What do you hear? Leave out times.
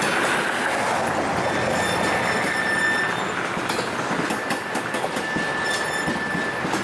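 Covered hopper freight cars rolling slowly over yard track, with a steady rumble of steel wheels and clicks over rail joints.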